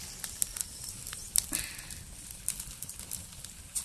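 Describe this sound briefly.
A brush fire of leafy branches and dry leaves crackling, with irregular sharp pops.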